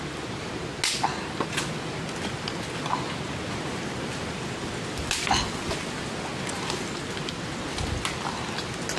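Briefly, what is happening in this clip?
Water bubbling at a boil in a wok of duck eggs over a wood fire, with a few sharp cracks.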